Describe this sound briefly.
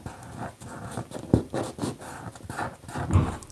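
Fingers pressing and rubbing small paper collage pieces down onto a card on the table. It is a run of irregular scuffs and soft knocks.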